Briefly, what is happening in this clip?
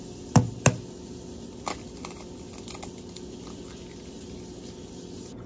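Kitchen utensil noise while cooking scrambled eggs: a few sharp knocks and clatters early on.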